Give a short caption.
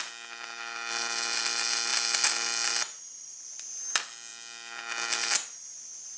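High-voltage arcing from a flyback transformer driven by a four-lamp fluorescent-light ballast. A switch clicks on and a faint hum follows.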